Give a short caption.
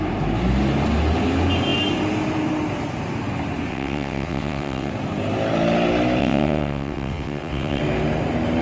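Road traffic of motor scooters, cars and a truck passing slowly.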